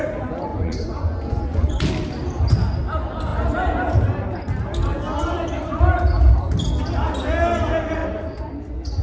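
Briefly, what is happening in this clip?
Volleyball rally in a gym: the ball is struck and bounces on the hard floor as a handful of sharp knocks, with players and spectators calling out throughout. The sounds echo around the large hall.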